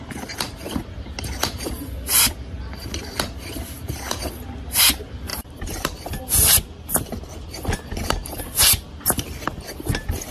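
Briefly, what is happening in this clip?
A hand air foot pump's piston being worked in and out of its restored steel cylinder, each stroke a short hiss of air and rubbing.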